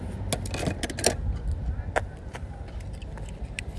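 Scattered light clicks and taps of small die-cast metal toy cars being handled and swapped in the hand, over a low steady rumble.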